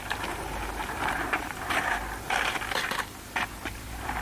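Skateboard wheels rolling on rough asphalt, with several sharp, irregular clacks as the board is kicked and set back down on the road.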